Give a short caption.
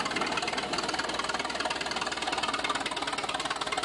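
Caterpillar Twenty-Five crawler tractor's four-cylinder gasoline engine running steadily as the tractor drives, with its steel tracks clanking.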